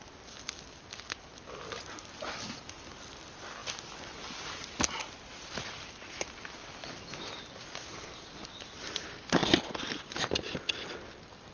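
Campfire of split wood crackling, with scattered sharp pops. About nine seconds in comes a louder cluster of knocks and rustles.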